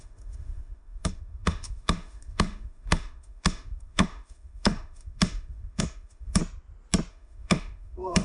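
Hammer driving nails into a wooden plank bench: a steady run of sharp blows, about two a second, starting a little over half a second in. Wind rumbles on the microphone underneath.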